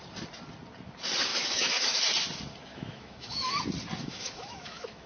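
A loud rush of noise for about a second and a half, about a second in, then a few short, high, wavering animal calls near the end.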